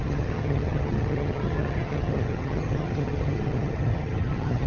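Steady running noise heard inside the passenger cabin of a Chinese-made MTR Tuen Ma Line train travelling between stations: a continuous low rumble, growing a little louder in the second half.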